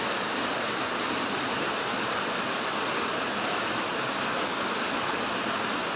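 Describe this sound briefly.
Muddy floodwater of a river in spate, rushing steadily with a continuous heavy noise.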